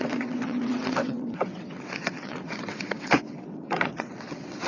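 A plastic bag rustling and crinkling as it is handled and lifted away, with a steady low hum, both stopping about one and a half seconds in. A few light scattered knocks and clicks follow.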